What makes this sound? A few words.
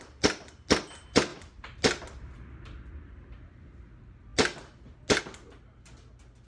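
airsoft pistol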